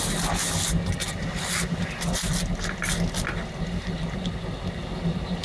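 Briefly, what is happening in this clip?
Scattered rustling, scraping and clicking in a monitor lizard's terrarium, in bursts, over a steady low hum.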